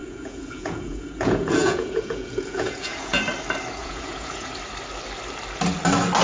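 Tomato sauce simmering and bubbling in an aluminium pot, with knocks and clanks as the aluminium lid is handled and lifted off, and a louder clatter of pot and lid near the end.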